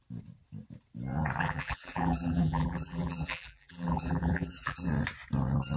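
Pit bull growling while his muzzle is held and rubbed: several long, low, rasping growls back to back, starting about half a second in.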